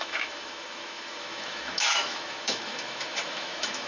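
Plastic colander and mixing bowl being handled: light clicks and knocks, with one short, louder scrape about two seconds in.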